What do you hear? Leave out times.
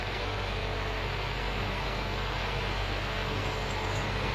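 Diesel engine of a Ponsse forestry machine running steadily and growing louder as the machine drives closer.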